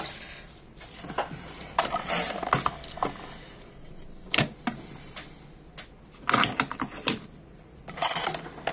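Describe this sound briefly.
Small metal spare parts clicking and rattling in a plastic compartment box as a hand sorts through it for a replacement O-ring. The sound comes in irregular bursts.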